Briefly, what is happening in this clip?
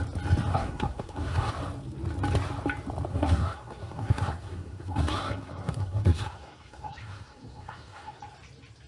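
Kitchen handling sounds.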